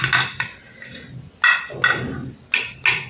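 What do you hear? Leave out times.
Knife cutting through a baked brownie, the blade tapping against the bottom of a glass baking dish in a run of quick, ringing clicks.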